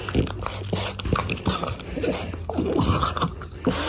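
A French bulldog's breathing noises and brief small throaty sounds while its muzzle is held and its teeth are brushed, with a few soft clicks.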